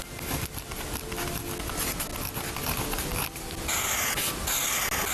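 Pen writing on paper, the nib scratching in many short strokes. About three and a half seconds in come three louder, longer swishing strokes of a marker drawn across the paper.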